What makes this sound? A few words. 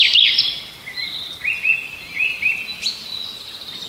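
bird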